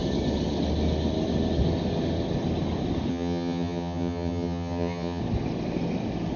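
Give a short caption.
Nankai electric commuter train running slowly into a station: a steady low rumble of wheels on rail and running gear with a faint hum, easing slightly as it slows.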